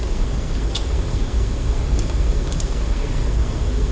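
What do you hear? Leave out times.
Computer mouse clicking.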